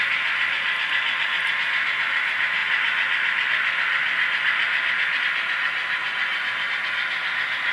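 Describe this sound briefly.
Model freight train running: a long string of covered hopper cars rolling steadily along the track, a continuous even whirring with no break.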